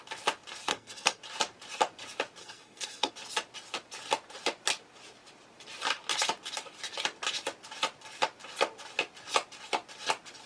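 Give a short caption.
Tarot cards being shuffled by hand.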